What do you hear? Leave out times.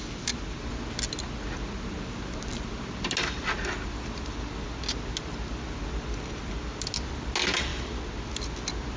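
Steel coil springs and pliers clinking against each other and the workbench as the springs are handled and set down: a few separate sharp metal clinks and a short jangle.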